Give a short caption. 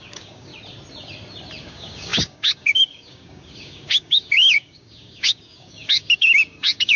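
Sooty-headed bulbul (kutilang) calling: quick sharp chirps and short whistled notes in bursts, with brief pauses between.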